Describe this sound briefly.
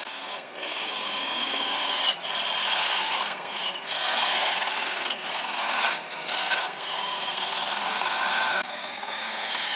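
A hand turning tool cutting into a large wooden blank spinning on a wood lathe, a steady scraping, rasping hiss.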